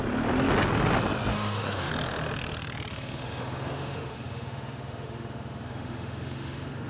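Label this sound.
ATV engine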